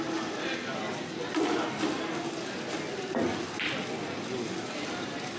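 Pool balls being struck and knocking together: a sharp knock about one and a half seconds in, the loudest sound, then a few more clacks about two seconds later, over a murmur of voices in a large room.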